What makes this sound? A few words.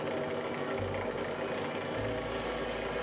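band saw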